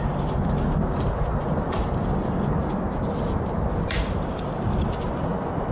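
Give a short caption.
An axe chopping wild hog bones directly on a wooden log.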